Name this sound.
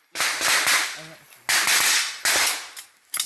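pistol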